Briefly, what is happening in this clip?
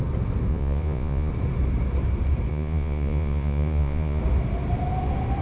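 Steady low rumble of an underground metro station platform, with the station's ventilation and machinery running.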